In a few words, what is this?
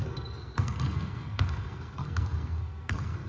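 basketball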